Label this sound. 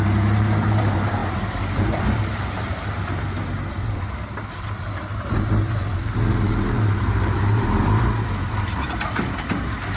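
diesel engine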